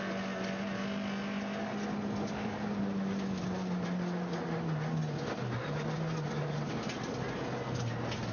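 Škoda Felicia Kit Car rally car heard from inside the cabin at speed on gravel: the engine holds high revs, then its pitch falls about halfway through and settles lower near the end. Gravel and stones clatter against the underside throughout.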